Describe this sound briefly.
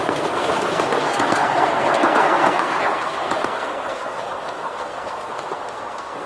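A 7¼-inch gauge miniature railway train running past, its wheels clicking over the rail joints.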